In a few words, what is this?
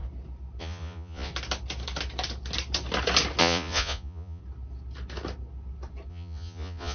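packaging handling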